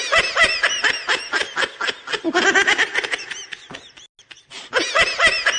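High-pitched laughter in quick, repeated bursts, breaking off for about a second around four seconds in.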